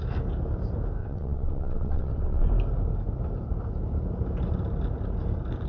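Car running along a street, heard from inside the cabin: a steady low rumble of engine and tyres.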